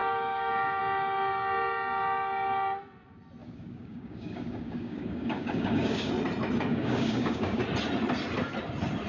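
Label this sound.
train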